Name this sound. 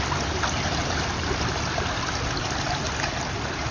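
stream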